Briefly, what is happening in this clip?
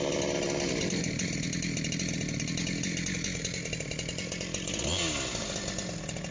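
Ported two-stroke Neo-tec NH 872 chainsaw (MS380 clone) breaking out of its cut and falling back off full revs.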